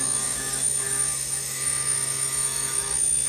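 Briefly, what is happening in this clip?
CNC milling machine spindle running while an end mill rough-cuts a pocket in an aluminum block.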